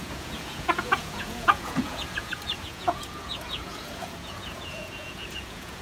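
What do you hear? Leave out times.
Hen and rooster clucking in short scattered calls as they peck at seed.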